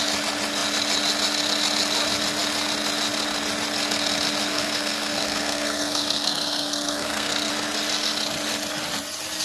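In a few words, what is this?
toy motor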